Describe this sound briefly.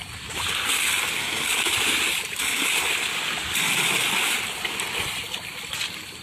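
Baby elephant splashing and sloshing water in a trough, with water spilling over the edge onto the ground.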